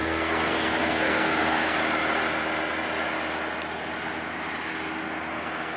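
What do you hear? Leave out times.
Airbus A330-300 jet engines on the landing rollout.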